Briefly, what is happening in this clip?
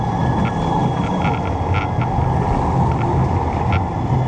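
Siemens S70 electric streetcar running on street track amid road traffic.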